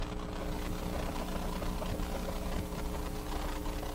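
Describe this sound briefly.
Low, steady electrical mains hum from the church sound system.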